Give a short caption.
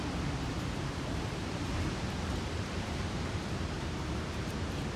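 Dunhinda Falls, a large waterfall, rushing steadily: an even, unbroken noise with no breaks or rhythm.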